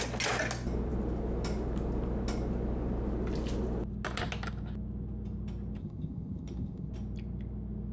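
Kitchen clatter of dishes and utensils as a ramen bowl is assembled. A burst of clattering comes in the first second, then light clinks and taps of chopsticks and a spoon against a ceramic bowl and a plastic tub. A steady hiss runs under the first half and drops away about four seconds in.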